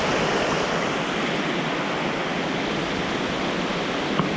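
Shallow mountain creek rushing steadily over rock ledges, with one brief sharp click near the end.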